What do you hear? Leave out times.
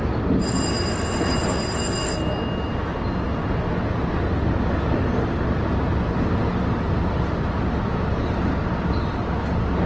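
LIRR M3 electric multiple unit running along the track with a steady rumble.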